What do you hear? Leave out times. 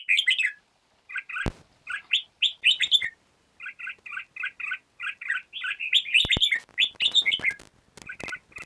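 A songbird singing.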